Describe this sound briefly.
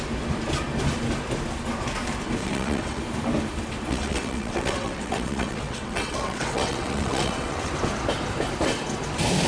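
Passenger train coach running on the rails, wheels clicking over rail joints, heard from the open coach doorway.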